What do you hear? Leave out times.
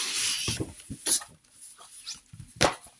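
Hands handling a large hardcover book: the paper dust jacket rubbing and sliding off the cloth-covered boards, with scattered light knocks and taps as the book is lifted, turned and set back down on the table.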